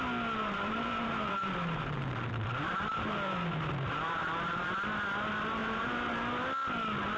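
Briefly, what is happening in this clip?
Autocross car's engine heard from on board, loud enough to overload the recording.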